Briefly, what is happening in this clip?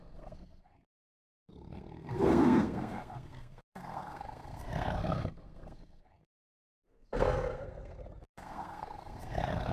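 Tiger roaring and growling in a run of about seven separate calls with short gaps.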